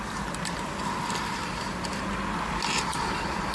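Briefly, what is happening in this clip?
Steady low hum inside a parked car's cabin.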